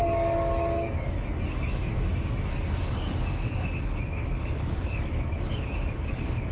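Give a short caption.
Diesel passenger train running with a steady low rumble while the multi-note horn of the F59PHI locomotive ahead sounds a series of blasts, heard from two cars back.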